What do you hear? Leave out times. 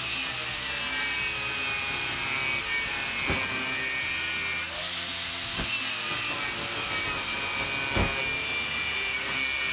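A power tool working a workpiece.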